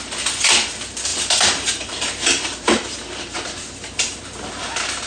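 A few light knocks and clinks, about five of them within three seconds, as eggs are set into a pot.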